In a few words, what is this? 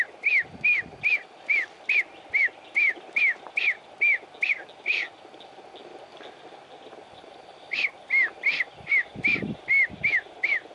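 animal call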